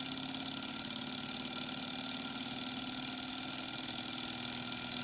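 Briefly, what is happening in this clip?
Small model alpha Stirling engine running steadily, a mechanical running sound with several steady tones from its flywheel, cranks and pistons.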